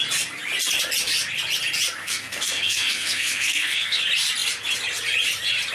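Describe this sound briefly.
A flock of budgerigars chattering continuously, a dense mix of warbling and many sharp, overlapping chirps.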